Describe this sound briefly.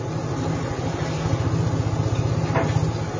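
A motor running steadily with a fast low throb.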